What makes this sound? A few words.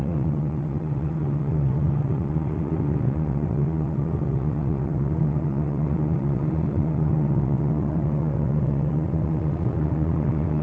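diesel locomotive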